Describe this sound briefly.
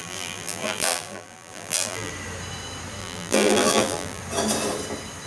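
Sliced onions and green chillies frying in oil in a metal karahi.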